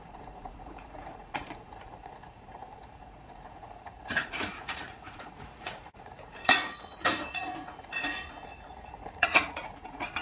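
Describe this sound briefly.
Stainless-steel cookware clinking and ringing as a metal lid is handled and set onto a pot on a small alcohol stove.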